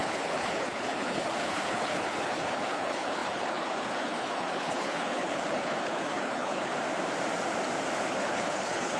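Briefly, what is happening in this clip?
Atlantic Ocean surf breaking on a sandy beach: a steady, continuous rush of waves.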